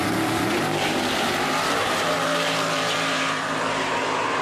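Drag-racing pickup with a twin-turbo small-block Chevy V8 launching from the line beside another race car, both run at full throttle down the strip. Engine pitch rises over the first second, then holds steady and loud.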